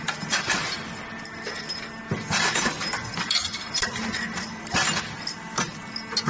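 Chain link forming and butt welding machine running, with irregular sharp metallic clanks and clinks from its forming tooling and the steel chain links knocking together. A steady machine hum sits underneath.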